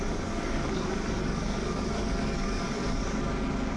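Steady low mechanical rumble from the working cutter's machinery as its crane holds the buoy out over the side, with a Coast Guard helicopter flying overhead.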